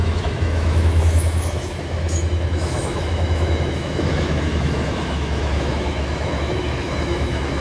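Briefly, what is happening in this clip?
Freight train passing close by.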